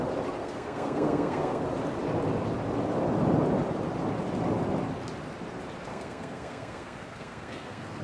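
Steady rain pouring, with a long roll of thunder that swells, peaks about halfway through, and fades away by about four and a half seconds in.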